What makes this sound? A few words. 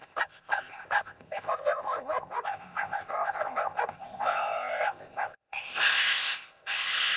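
dog and cat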